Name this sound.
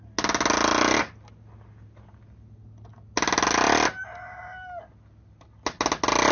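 palm nailer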